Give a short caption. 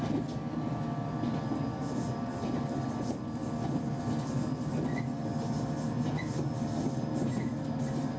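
JR East 115 series electric train running, heard from its KuMoHa 115 motor car: the MT54 traction motors hum with a steady whine over the rumble and clatter of the wheels on the rails.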